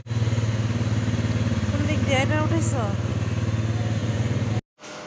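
An engine running steadily with a rapid even pulse for about four and a half seconds, starting and stopping abruptly between two short gaps of silence. A voice is heard briefly over it near the middle.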